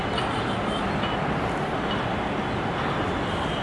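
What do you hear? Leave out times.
Steady outdoor background rumble, even in level and heaviest in the low end, with no distinct calls or events standing out.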